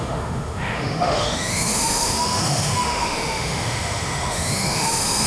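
Shrill, high-pitched insect buzzing that swells about a second in, with a slowly falling tone beneath it, then eases and swells again about four seconds in, over a low steady background rumble.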